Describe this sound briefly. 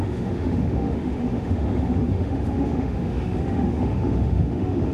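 Siemens S70 light-rail vehicle running between stations: a steady low rumble of wheels on rail with a faint hum, heard from inside the car.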